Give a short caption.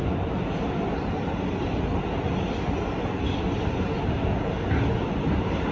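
Kawasaki R211A subway train running express through the tunnel, a steady loud rumble of wheels on rail with a few faint clicks.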